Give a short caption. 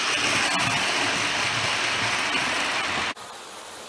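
Prewar Lionel 226E die-cast steam locomotive pulling tinplate Blue Comet passenger cars at speed on three-rail O-gauge track: a steady rolling clatter of metal wheels on tinplate rail with the motor running.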